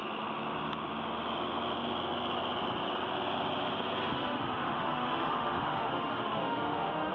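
John Deere tractor engine running steadily as the tractor drives toward the microphone towing a round baler, growing gradually louder as it comes closer.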